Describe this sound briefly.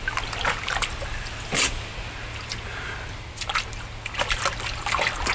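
Water splashing and sloshing in a dog paddling pool as a Siberian husky paws and wades through it, in two uneven bouts with a quieter spell between.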